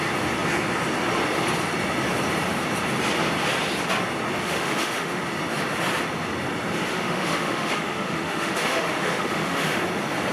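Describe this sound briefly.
A freight train's loaded container flat wagons roll past at speed in a steady rush of wheel and rail noise, with faint clacks as the wheels cross the rail joints.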